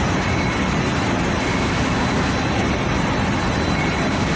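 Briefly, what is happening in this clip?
Single-twist cable stranding machine running at speed: a steady, dense mechanical whirr with a faint high whine held throughout.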